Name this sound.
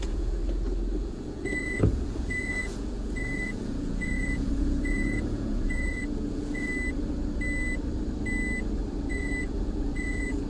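car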